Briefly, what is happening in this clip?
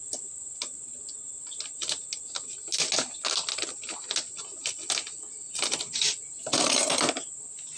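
Steady high-pitched insect trill, typical of crickets.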